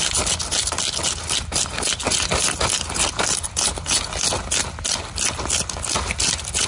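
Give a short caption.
Fish being scaled.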